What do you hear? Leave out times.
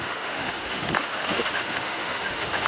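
Skis sliding over packed snow while skiing downhill, with air rushing past: a steady hiss.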